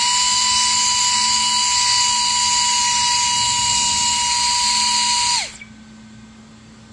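3D-printed 20 mm electric ducted fan spooling up quickly to a high-pitched whine, running steady for about five seconds, then cutting off sharply.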